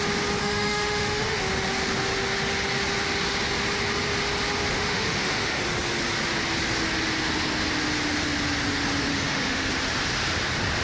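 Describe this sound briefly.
Kawasaki ZX-10R's inline-four engine at a steady cruise.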